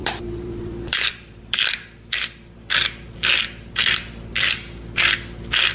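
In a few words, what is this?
pepper grinder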